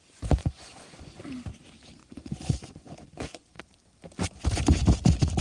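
Knocks and rustles of a plush toy dog being handled and tapped along a wooden floor: one sharp knock about half a second in, lighter taps, then a quick run of thumps near the end.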